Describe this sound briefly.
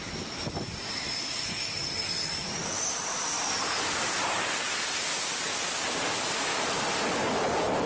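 Jet aircraft noise across several cuts.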